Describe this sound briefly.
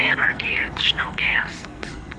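A woman whispering.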